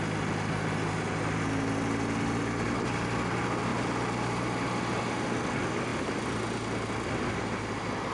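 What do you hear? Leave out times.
Old BMW motorcycle engine running at a steady road speed, heard from on the bike through wind and road noise.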